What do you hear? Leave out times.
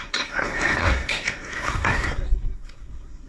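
Spanner, screwdriver and bolt knocking and clicking against the rear shock absorber and swingarm mount of a Royal Enfield Interceptor 650 as the new shock is offered up and its lower bolt worked into line. Irregular knocks and taps throughout.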